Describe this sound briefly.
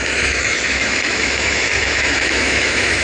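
Steady rushing noise of a swollen, muddy river in flood pouring past below a bridge.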